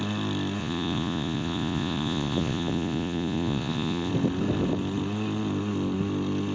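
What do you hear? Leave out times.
Craftsman chainsaw cutting into a large white pine log, its engine running steadily under load.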